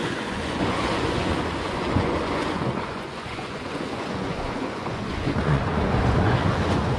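Sea surf washing on a rocky shore, a steady rushing noise, with wind rumbling on the microphone.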